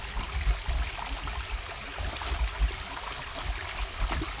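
Small forest creek trickling faintly over rocks, with a low uneven rumble underneath.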